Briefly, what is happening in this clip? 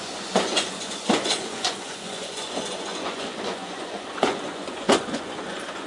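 Passenger coaches of a departing heritage train rolling past, with a steady rumble and sharp clicks at irregular intervals as the wheels pass over rail joints.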